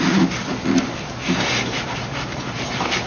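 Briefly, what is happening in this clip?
Rustling and rubbing of a hand working through the wiring harness and switch terminals inside a military MEP-004A diesel generator's control panel, with a few light clicks as the wires are wiggled. The connections are being felt for one that is loose, the suspected cause of the engine not cranking.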